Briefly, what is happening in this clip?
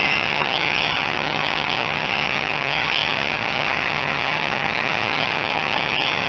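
Steady rushing background noise from an outdoor microphone, with about five short bird calls, each a quick rising or falling high note, scattered through it.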